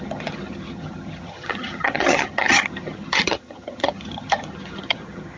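Metal parts clattering and scraping as bolts and pieces are worked loose by hand from a 4L60E transmission valve body: two loud bursts of clatter in the middle, then a few sharp single clicks. A steady low hum runs underneath.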